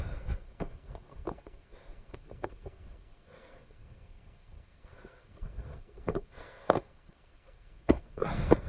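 A KTM Duke 200's pillion seat being lifted off and fitted back by gloved hands: irregular plastic knocks, scrapes and rustles. There is a sharp click about seven and a half seconds in and a louder clatter just after. A short high beep comes right at the end.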